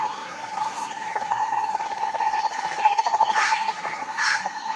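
Birds chirping in the trees over a steady, fast-pulsing trill that lasts a few seconds. Two short, sharp calls stand out near the end.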